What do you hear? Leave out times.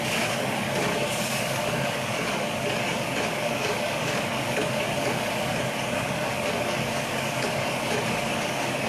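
Steady machine hum in a commercial kitchen, with a few sharp clinks now and then as a steel ladle stirs thick curry gravy in a pan.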